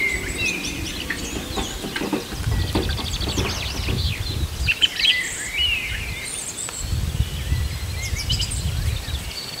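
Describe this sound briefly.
Several songbirds singing and trilling, with gusts of wind rumbling on the microphone.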